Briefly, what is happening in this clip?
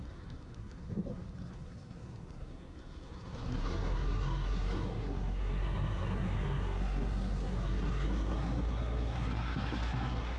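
Tohatsu 9.8 hp outboard motor running steadily at low speed with an even hum.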